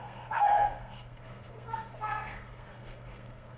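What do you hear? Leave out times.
A dog barking.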